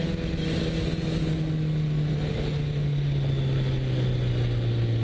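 2010 BMW S1000RR's inline-four engine running on a steady note that slowly falls in pitch as the bike slows, with a rush of wind noise underneath.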